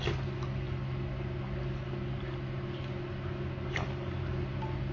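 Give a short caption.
A few short clinks of a metal fork and spoon against a ceramic bowl of noodles.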